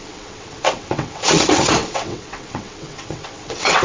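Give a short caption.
A cat struggling through a small plastic catflap, the flap knocking and the plastic carrier bags of recycling bottles beside it rustling and rattling in two long noisy spells. Between them, a single short meow.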